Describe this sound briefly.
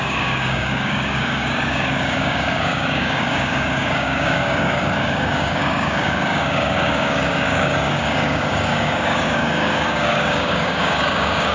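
Ford three-cylinder diesel tractor engine working hard under a heavy load, running loud and steady.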